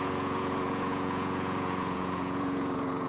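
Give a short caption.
A walk-behind push mower's small gasoline engine running loud and steady while it cuts grass.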